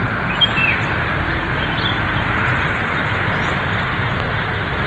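Steady outdoor background noise with a few short bird chirps about half a second in.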